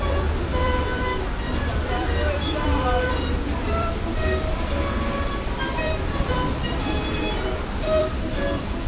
paris, les halles, passage mondetour, traditional caroussel
a traditional wooden caroussel waiting for customers in the morning
international cityscapes - social ambiences and topographic field recordings
Paris, France